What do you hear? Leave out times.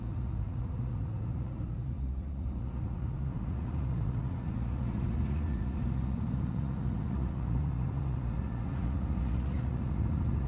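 Diesel engine of a KK-MJ26HF small route bus idling steadily.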